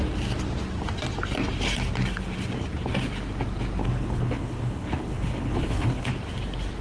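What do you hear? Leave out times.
A paper pull tab being peeled off an Apple Watch box.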